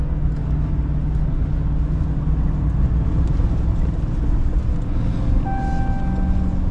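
Ram pickup truck heard from inside the cab as it drives slowly through deep snow: a steady low engine and road rumble. Near the end a thin steady tone sounds twice, briefly broken between.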